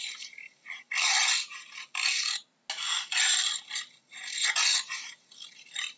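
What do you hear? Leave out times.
Jaguar giving its sawing call.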